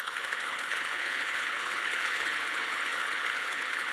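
Audience applause: a steady, dense clapping that starts sharply and holds at an even level.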